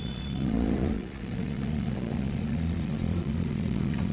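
Engine of a custom four-wheeled motorcycle-style quad running at low speed, with a short rev up and back down about a second in.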